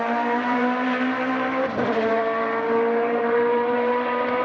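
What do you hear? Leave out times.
Dallara IndyCar IR-05 open-wheel racing car's engine running hard on track, its pitch climbing and dropping with the revs and gear changes across several short passes cut together.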